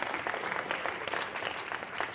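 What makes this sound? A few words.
applause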